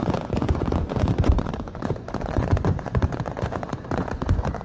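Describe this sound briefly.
Aerial fireworks display: a loud, unbroken barrage of bangs and crackling shell bursts, many going off at once.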